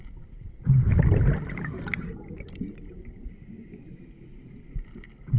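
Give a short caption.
Scuba regulator breathing underwater.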